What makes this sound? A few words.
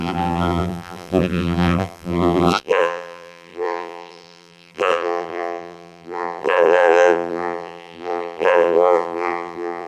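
dog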